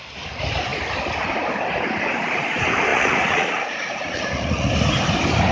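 Sea surf breaking and foaming up a sandy beach, a steady wash of noise that swells about half a second in and grows louder toward the end.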